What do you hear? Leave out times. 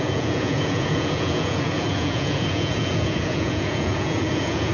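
ATR 72-600 turboprop engine running steadily.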